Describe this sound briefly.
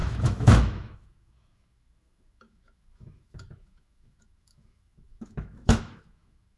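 Metal clinks, taps and knocks of turbocharger parts and hand tools being handled on a workbench as the turbo is dismantled.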